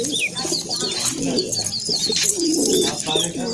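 Domestic pigeons cooing, a run of low warbling coos, with short high chirps from other birds over them.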